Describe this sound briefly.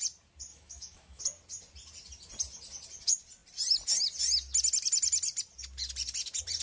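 Caged Sogon sunbird singing in full voice.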